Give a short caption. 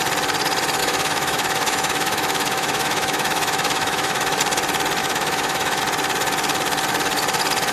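Steady mechanical whirring with a constant high tone, running on unchanged through the cuts between shots rather than following the trains in the picture.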